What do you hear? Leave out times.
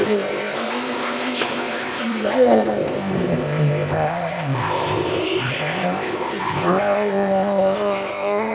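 Rally car engine revving hard through tight corners.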